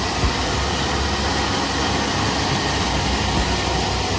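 Zoomlion ZE210E crawler excavator's diesel engine running steadily as the machine digs in wet mud, an even, noisy drone with a low rumble.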